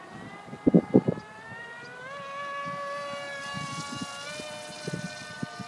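The brushless outrunner motor and propeller of an electric RC model plane whining in flight, rising in pitch about two seconds in and dropping slightly near the end. Gusts of wind hit the microphone about a second in and again near the end.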